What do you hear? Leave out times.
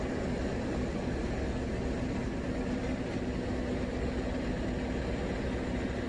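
KAI diesel-electric locomotive running with a steady heavy engine drone as it pulls its train slowly through the station past the camera.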